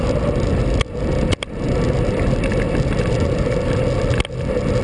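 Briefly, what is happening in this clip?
Motorcycle engine running steadily under way, heard from on board, with brief sudden drops in loudness several times.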